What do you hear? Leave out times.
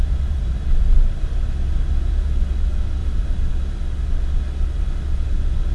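Low, steady rumble of a car in motion, heard from inside: road and engine noise, swelling slightly now and then.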